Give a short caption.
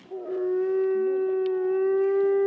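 Timber wolf howling.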